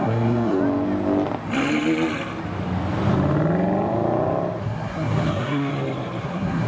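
Ferrari F12 N-Largo's V12 engine running at low revs as the car pulls away slowly, with the revs rising briefly about one and a half seconds in and again around three and a half seconds in before settling back to a steady low note.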